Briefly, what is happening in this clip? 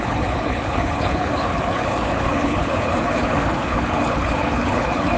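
Sweet tea poured in a steady stream from a plastic gallon jug into a glass mason jar full of ice, over a steady mechanical hum.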